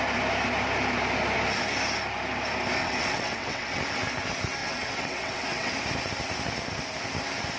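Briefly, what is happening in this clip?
Vertical band saw running and ripping teak into thin battens: a steady, dense sawing noise with mechanical rattle.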